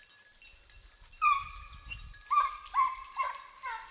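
Hunting hounds baying in long drawn-out howls: one about one and a half seconds in, then four shorter ones close together near the end.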